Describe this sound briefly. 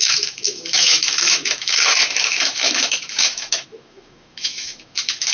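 Foil trading-card pack wrappers crinkling and cards being handled and slid against each other by hand. It is a run of quick scratchy rustles.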